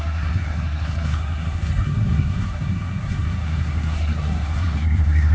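Wheat thresher running, a steady low machine drone that grows louder about four and a half seconds in.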